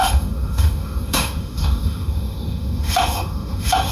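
Small kitchen knife slicing a strawberry on a wooden cutting board, the blade tapping the board in four sharp knocks spaced unevenly, with a few fainter ones between.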